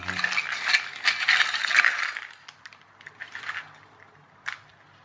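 Thin clear plastic bag crinkling as it is handled, then a few sharp clicks as the lid of a clear plastic food tub is pressed shut.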